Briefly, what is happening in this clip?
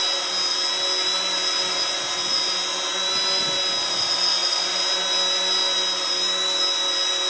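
Hexacopter's six electric motors and propellers in a steady hover: an even multitone hum and whine that holds its pitch throughout, the sign of the craft holding a constant altitude.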